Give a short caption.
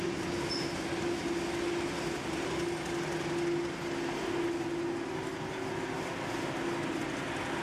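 Network Rail test train rolling into a station: coaches pass with their wheels clicking over rail joints.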